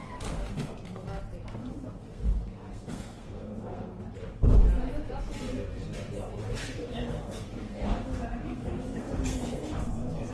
Soundscapes > Indoors
AMBRest Café Jelinek Restaurante Ambience Walla 01 Vienna
Noon Ambience at Café Jelinek Vienna recorded with Clippy EM272 in AB Stereo into ZoomF3
Bar, Cafe, Crowd, Field, Fieldrecording, Public, Restaurente, Vienna, Walla